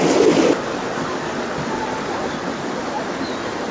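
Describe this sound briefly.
A small waterfall and a shallow stream running over rocks and boulders: a steady rush and splash of water.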